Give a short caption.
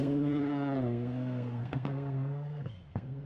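World Rally Car engines, 1.6-litre turbocharged four-cylinders, at full throttle on gravel stages, one car after another. The pitch climbs and drops back at each gear change, with a few sharp cracks along the way.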